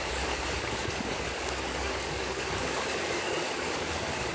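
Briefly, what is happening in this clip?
Thunderstorm rain and wind making a dense, steady hiss.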